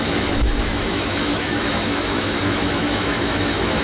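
Steady rushing background noise with a faint hum, like a fan or air conditioner running, with one low thump about half a second in.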